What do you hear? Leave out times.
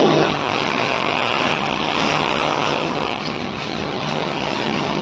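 A large mass of loose match heads flaring up and burning: a steady rushing whoosh of flame.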